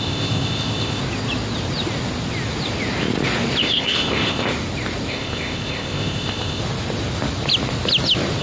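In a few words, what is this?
chicken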